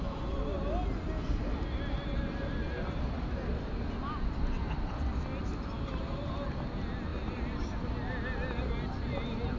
Alexanderplatz, Mitte, Berlin, Germany - walking
Sonopoetic paths Berlin
4 September 2015, 14:56